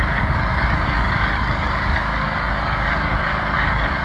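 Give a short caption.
Small gasoline engine of a 40-ton hydraulic log splitter running steadily.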